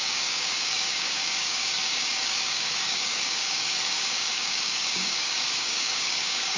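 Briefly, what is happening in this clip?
Sawmill band saw running freely, not cutting, with a steady, loud hiss and a constant hum under it.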